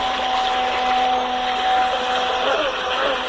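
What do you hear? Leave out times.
The small electric water-jet motor of a radio-controlled jet boat whines at a steady pitch.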